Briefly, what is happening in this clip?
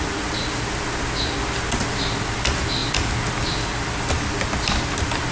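Typing on a computer keyboard: irregular sharp keystroke clicks, a few at a time, as figures are entered, over a steady low background hum.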